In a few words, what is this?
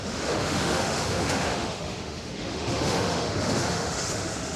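freight train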